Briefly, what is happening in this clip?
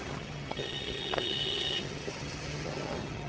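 Street traffic on rain-soaked roads: a steady hiss of tyres on wet tarmac and passing vehicle engines.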